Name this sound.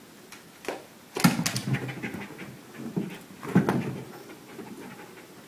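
dog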